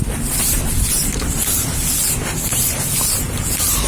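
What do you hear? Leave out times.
Footsteps of someone walking on a pavement.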